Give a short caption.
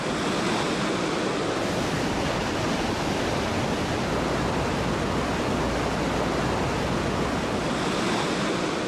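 Artificial surf wave breaking in a wave pool: a steady rush of churning white water.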